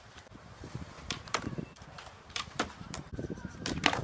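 Skateboard wheels rolling over concrete with a low rumble. Several sharp clacks of the board's tail and wheels against the concrete come as the rider ollies onto a concrete box and rolls off its far end.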